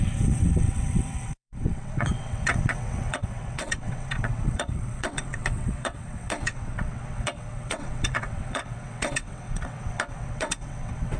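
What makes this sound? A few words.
hand tools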